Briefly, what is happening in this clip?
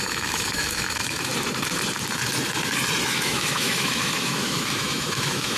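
Linguiça sausages frying in a small saucepan over an alcohol fire: a steady sizzle with fine crackling.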